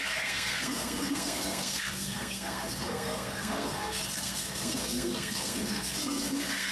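Kitchen sink tap running steadily, rinsing paint off a hand mixer's beater.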